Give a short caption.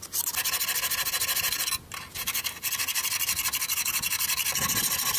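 Handheld electric angle grinder with an abrasive disc grinding a leaf-spring steel knife blank: a loud hiss of the disc on the metal over a steady motor whine.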